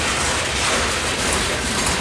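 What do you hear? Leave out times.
Coal hopper cars of a freight train rolling past, their wheels on the rails making a loud, steady running noise.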